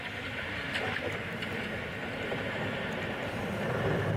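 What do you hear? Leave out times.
Electric tram approaching on its rails and passing close by, the wheel-on-rail rumble growing steadily louder as it nears, with a few sharp clicks from the wheels on the track.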